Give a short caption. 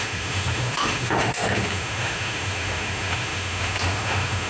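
A metal spatula clinks and scrapes against a china plate and a steel pan a few times as rice is moved between them.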